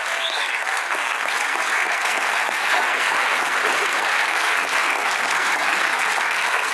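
Audience applauding steadily, with one short whistle about half a second in.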